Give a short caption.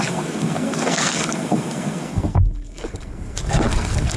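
Water splashing and lapping beside a kayak as a hooked fish thrashes at the surface, with wind buffeting the microphone.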